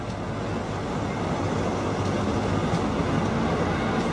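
British Rail High Speed Train passing close by on the station line: the diesel power car's engine running as it goes by, then its coaches rolling past on the rails, the noise growing steadily louder.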